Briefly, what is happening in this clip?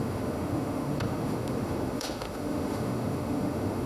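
Sharp plastic clicks, about eight scattered unevenly, as a plastic pry tool works along the edge of a Lenovo ThinkPad E14's bottom cover. The clicks are the snap locks under the plastic releasing.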